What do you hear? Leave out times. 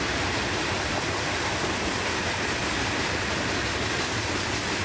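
Florida East Coast Railway freight train of boxcars and covered hoppers rolling past close by, its wheels running on the rails in a steady, unbroken noise.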